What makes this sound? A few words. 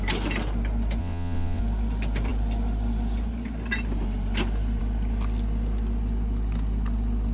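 excavator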